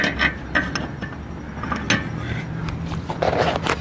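Metal clinks and knocks as a welded steel exhaust flange is handled and test-fitted against a small engine's exhaust port: a few sharp knocks, the loudest about two seconds in, and a quick cluster near the end.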